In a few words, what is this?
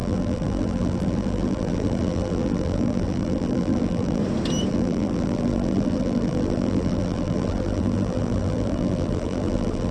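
turboprop aircraft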